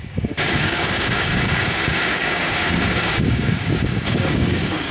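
Steam locomotive letting off steam: a loud, steady hiss that starts suddenly about half a second in and briefly thins near the end, over a low uneven rumble.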